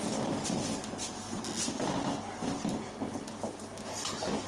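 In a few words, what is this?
chess pieces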